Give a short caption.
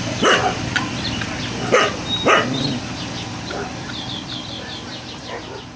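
Long-haired Weimaraner puppies barking.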